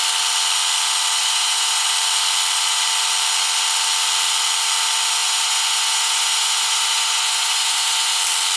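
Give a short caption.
Metal lathe running, turning a small brass-coloured spacer with a carbide-insert cutting tool: a loud, steady machine hum with a hiss from the cut.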